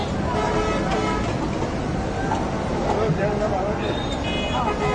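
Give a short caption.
Busy street-market din: background voices and traffic noise.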